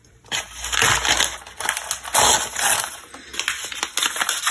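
Paper packaging rustling and crinkling in the hands as a small paper-wrapped roll of washi tape is handled and unwrapped. The rustling starts about half a second in and comes in irregular spurts with light clicks.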